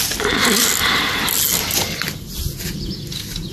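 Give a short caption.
Footsteps rustling and crunching through dry reeds and grass.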